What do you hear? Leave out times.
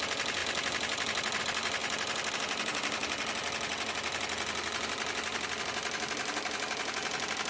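JUKI PLK-G2008H programmable pattern sewing machine running at speed, its needle making a steady run of rapid strokes as it stitches thick webbing for a lifting sling.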